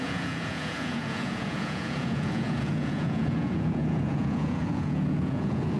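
Off-road mud truck engine running hard and loud, a steady low drone that grows a little louder partway through.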